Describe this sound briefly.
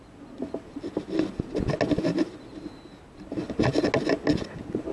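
Handling noise of a rifle-mounted night-vision scope.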